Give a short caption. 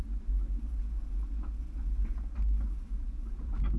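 Toyota FJ Cruiser driving slowly over a rocky creek bed: a steady low rumble from the vehicle, with irregular knocks and clunks as the tyres go over rocks.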